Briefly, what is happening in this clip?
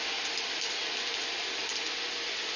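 Steady background hiss with faint, scattered small clicks and rustles from close handling.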